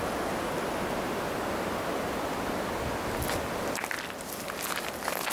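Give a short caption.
Strong wind rushing steadily through the forest canopy.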